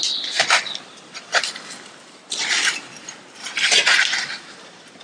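Thin sheet metal being handled and pressed around a curved metal bar to form a bracket. It gives scattered light metallic clicks and taps, with two longer scrapes around the middle.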